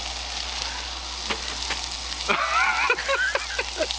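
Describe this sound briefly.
Beef burger patties frying in a cast iron skillet on a propane camp stove: a steady sizzle.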